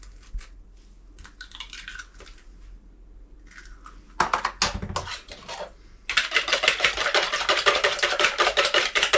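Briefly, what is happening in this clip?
Eggs being cracked against the rim of a bowl, scattered sharp taps and shell cracks.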